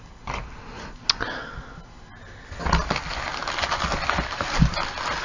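Newspaper rustling and crinkling as it is handled and pulled from a cardboard box, starting about halfway through, after a few light knocks, with a low thump near the end.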